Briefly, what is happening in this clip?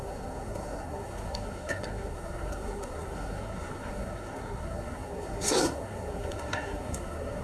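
Hand squishing and mixing rice soaked in water in a ceramic bowl: small wet squelches and drips.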